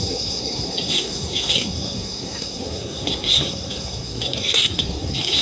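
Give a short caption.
Garden-railway coaches rolling along the track, their wheels clicking and rattling on the rails at irregular moments over a faint steady high hiss.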